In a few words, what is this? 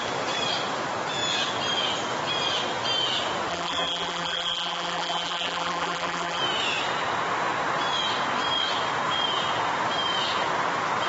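bird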